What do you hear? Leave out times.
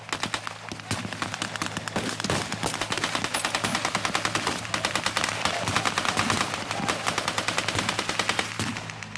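Long, rapid bursts of machine-gun fire with blank rounds, going almost without pause.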